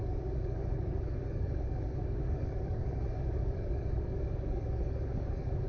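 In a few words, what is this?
motorcycle engine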